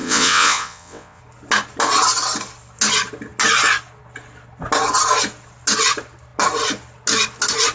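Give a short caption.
Metal spatula scraping and knocking against a wok while tossing chicken wings in a thick salted egg butter sauce.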